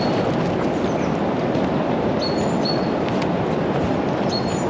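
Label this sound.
dog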